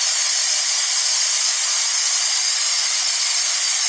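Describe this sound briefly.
Chilled water pump set running: a steady whirring hiss from the electric motor and pump, with water leaking through the pump's discharge rubber bellow.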